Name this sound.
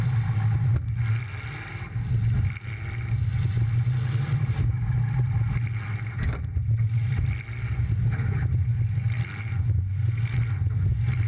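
car engine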